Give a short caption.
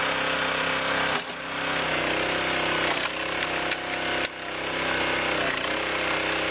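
Split-Fire 3255 log splitter's small gas engine running steadily as the hydraulic wedge works through logs, with wood cracking and splitting apart.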